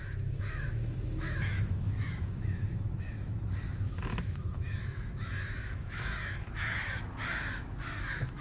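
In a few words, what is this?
crow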